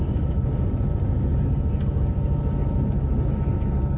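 Boat engine running steadily at speed: a loud, even, deep rumble with a faint steady whine above it, heard from inside the cabin.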